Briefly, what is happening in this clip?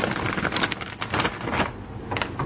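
Frozen meatballs dropped by hand, a few at a time, into a stainless steel pot of pasta sauce, making irregular clicks and knocks throughout.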